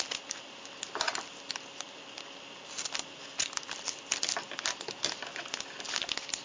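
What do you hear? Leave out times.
Thin clear plastic bag crinkling and crackling as it is handled and rummaged through, in irregular bursts.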